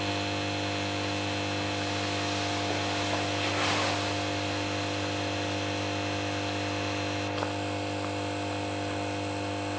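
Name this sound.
ballast choke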